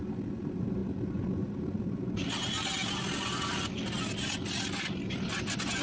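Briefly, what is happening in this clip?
A steady low rumble.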